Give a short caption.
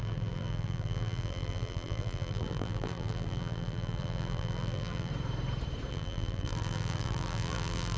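Motorcycle engine running steadily while being ridden, its note shifting a little now and then.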